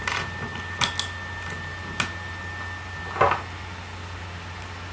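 K'nex plastic rods and connectors being handled and snapped together during assembly: a handful of faint, short clicks, the loudest about three and a half seconds in.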